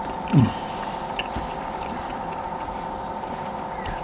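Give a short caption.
A man chewing a mouthful of lasagne.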